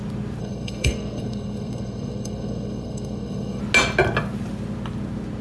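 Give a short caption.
Metal fork scraping and clinking on a ceramic plate while cutting through toast and egg.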